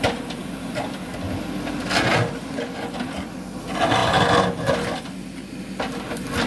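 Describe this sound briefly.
JCB 3DX backhoe loader's diesel engine running steadily under load while its backhoe bucket digs and breaks rock.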